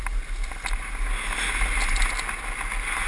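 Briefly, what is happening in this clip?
Wind buffeting the microphone of a helmet- or bike-mounted action camera on a fast mountain-bike descent, a steady rumble and hiss that swells and eases with speed. Short clicks and rattles from the bike going over the dirt trail run through it.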